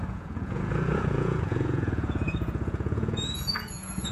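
Dirt bike engine running, getting louder about half a second in. A few short high chirps come about three and a half seconds in.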